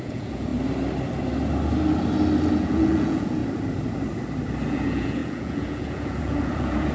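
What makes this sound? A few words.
bus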